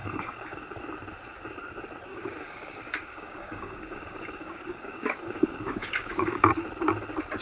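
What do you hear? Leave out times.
Boat engine running steadily.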